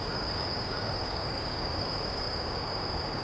Early morning in the mountains, Insect noise, Stream sound, Birds sound
Zoom H2n MS+XY
Taitung County, Taiwan, 6 April 2018